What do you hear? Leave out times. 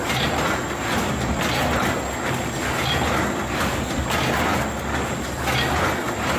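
ULMA Galaxy stretch-film tray wrapping machine running: a loud, steady mechanical clatter of repeated sharp clacks over a low drone, with a thin high whine.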